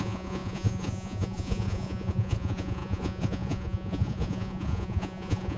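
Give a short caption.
Passenger coaches of a KAI train rolling past at speed: a steady low rumble with irregular clicks and clacks from the wheels on the rails.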